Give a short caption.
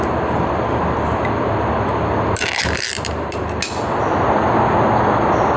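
Hands handling a packed meal and its container: two sharp clicks.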